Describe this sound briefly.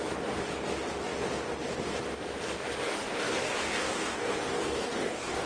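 A boat engine running steadily with a fast, even low throb, over water rushing past the hull and wind on the microphone.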